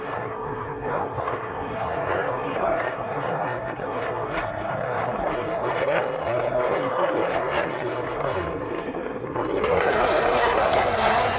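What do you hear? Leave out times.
Danish Air Force F-16 Fighting Falcon's jet engine in afterburner during display flying: continuous loud jet noise with a tone that falls in pitch as the jet passes.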